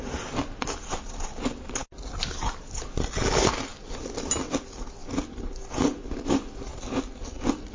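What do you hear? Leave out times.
Close-up crunching of a person biting and chewing a slab of compacted, coloured crushed ice: a steady run of crisp crackles, broken by several louder crunches from bigger bites.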